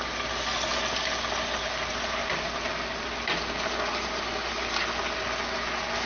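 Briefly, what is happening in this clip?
Hot oil sizzling steadily as tortilla chips fry.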